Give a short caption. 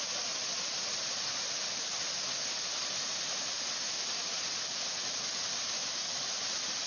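Waterfall pouring over rock into a pool: a steady, loud rush of falling water.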